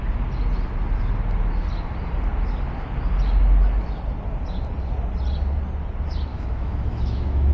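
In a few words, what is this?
bird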